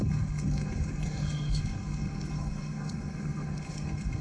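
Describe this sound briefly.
Low steady hum of an electric trolling motor.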